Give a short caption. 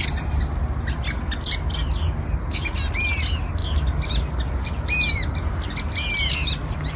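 Small aviary birds, finches and softbills, chirping and calling.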